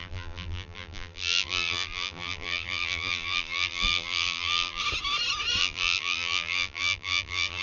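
Peregrine falcon calling a rapid, harsh series of repeated notes, several a second, starting about a second in and going on without a break. The calls come at a climber on the nest ledge.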